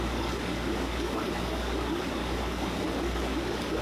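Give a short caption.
Aquarium water trickling and bubbling steadily, as from air-driven sponge filters and tank outflows in a room full of fish tanks, over a steady low hum.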